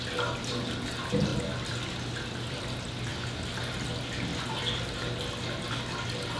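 Water running and sloshing in a darkroom tray as a Van Dyke print gets its fresh-water rinse. The sound is steady, with a couple of light knocks about a half and one and a half seconds in.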